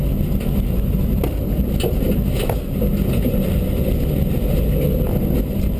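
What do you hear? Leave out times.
Dacia Duster rally car heard from inside the caged cabin while driving hard: engine and road noise running steadily.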